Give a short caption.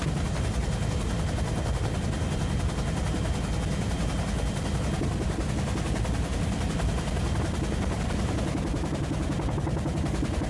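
Bell UH-1 Huey helicopter in flight, heard from inside the cabin: the steady, loud noise of its turbine engine with the rapid, even beat of its two-bladed main rotor.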